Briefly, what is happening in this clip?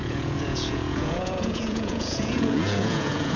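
Enduro dirt bike engine running on a trail ride, its pitch rising and falling as the throttle is opened and closed.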